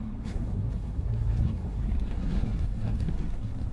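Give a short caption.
The inside of a city bus on the move: a steady low engine and road drone, with scattered light rattles.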